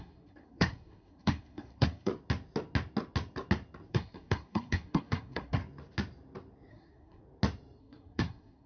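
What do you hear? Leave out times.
Basketball dribbled on concrete paving slabs.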